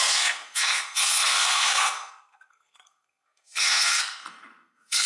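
Compressed air from a handheld blow gun blasting through a carburetor body and its float-chamber cover to clean them out: several loud hissing bursts, the longest over a second, with short silences between.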